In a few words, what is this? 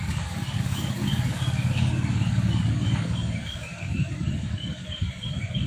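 workshop ambience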